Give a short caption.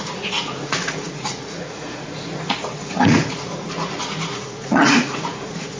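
A whippet puppy and a Maltese x Chihuahua play-fighting on a tile floor: dog panting and scuffling with scattered light clicks.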